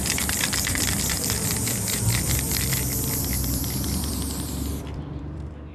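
A steady hiss full of fine rapid crackle, with a low hum beneath. The hiss cuts off about four and a half seconds in, and the hum fades soon after.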